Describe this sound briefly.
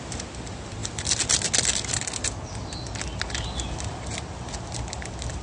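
Portable gas canister stove burning steadily under a pot of noodles, a low even rumble.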